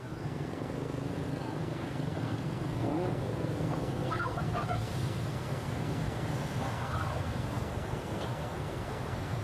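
Steady roar of gas burners under large bánh xèo pans as crepes fry in them, with faint voices in the background.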